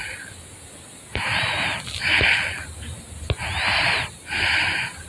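A person breathing quickly and faintly close to the microphone, in paired in-and-out breaths about every two seconds with a slight whistle on some of them. A small click comes just before each pair.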